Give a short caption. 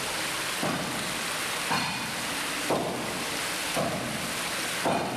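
Artificial waterfall: water running down sculpted rock steps and splashing into a shallow pool.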